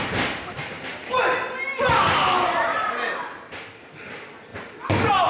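Heavy thuds of wrestlers' bodies hitting the ring mat, one at the start and another about four and a half seconds in, with spectators shouting in between.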